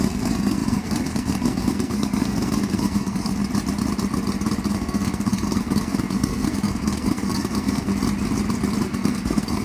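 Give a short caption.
Drag race car's engine idling steadily at the starting line, a loud, even rumble with no revving.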